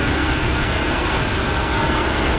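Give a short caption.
Honda Super Cub C125's single-cylinder four-stroke engine running steadily while riding, with a dense low rumble throughout.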